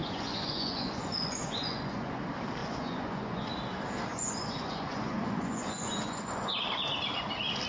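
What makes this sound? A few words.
bird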